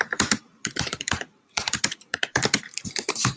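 Typing on a computer keyboard: quick runs of key clicks in about four bursts, with short gaps between.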